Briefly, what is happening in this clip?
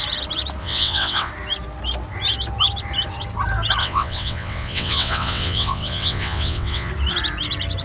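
Muscovy ducklings peeping continually, many short high-pitched peeps overlapping.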